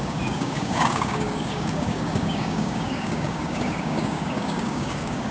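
A horse cantering on sand arena footing, its hoofbeats soft and muffled over a steady outdoor background, with a short louder sound about a second in.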